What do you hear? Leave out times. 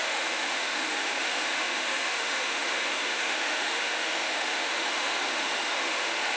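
Handheld electric power saw running steadily as its blade cuts into the metal casing of an electric motor being scrapped for its copper windings.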